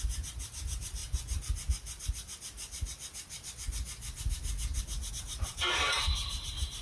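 Low, uneven rumbling and rubbing noise on the microphone, with a short louder rasp about five and a half seconds in.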